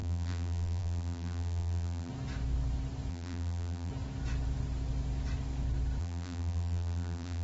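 Steady low hum with faint ticks about once a second, like a ticking clock.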